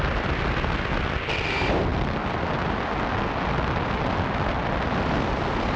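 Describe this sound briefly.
Moster two-stroke paramotor engine and propeller running steadily in flight, mostly buried under heavy wind rush on the microphone.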